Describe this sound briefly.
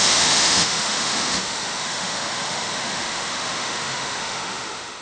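Steady hiss of amplified outdoor background noise coming out of the Google Sound Amplifier app on an Android phone.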